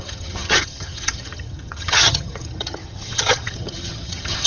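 A hand squishing and mixing chicken pieces with chopped capsicum, onion and tomato in a wet yogurt marinade in a stainless steel bowl: irregular squelches and crunches, the loudest about two seconds in.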